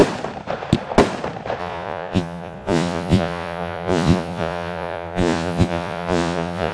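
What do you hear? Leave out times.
A 200 g, 25-shot consumer firework cake firing shot after shot.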